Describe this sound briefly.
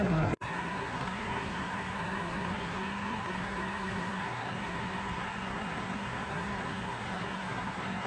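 Branson compact tractor's diesel engine running at a steady speed.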